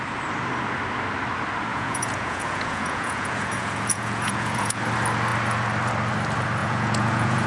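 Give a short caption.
Steady outdoor background hiss with a faint low hum like distant road traffic.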